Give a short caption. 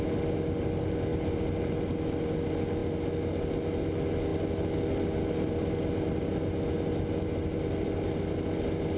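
Ultralight trike's engine and propeller running steadily in cruise flight, with airflow noise.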